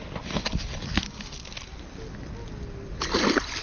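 A largemouth bass splashing into the pond as it is let go at the bank, one short splash near the end, after a few brief rustles and knocks. Wind rumbles on the microphone throughout.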